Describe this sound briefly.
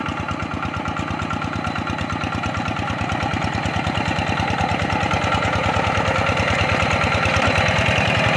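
Quick G1000 two-wheel hand tractor's single-cylinder diesel engine running steadily under load as it pulls a moldboard plough through a flooded paddy.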